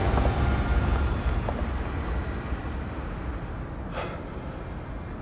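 Car driving away, a low rumble that fades steadily, with a faint click about four seconds in.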